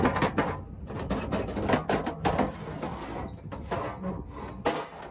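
Irregular clicks and knocks in quick bunches, one in the first second, another about two seconds in and another near the end, over a low background rumble.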